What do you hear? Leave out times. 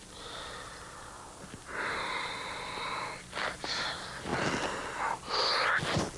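A man's heavy, straining breaths and grunts in several separate bursts, the effort of lifting a stack of iron weight plates with one finger.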